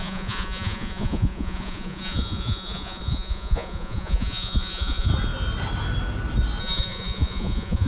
Soundscapes > Urban
Bells at Golden Buddha Temple, Bangkok, Thailand (Feb 22, 2019)
Ambient recording of bells at the Golden Buddha Temple in Bangkok. Resonant tones and subtle surrounding temple ambiance.
ambient, Bangkok, bells, Buddha, Golden, metallic, object, ringing, spiritual, temple, Thailand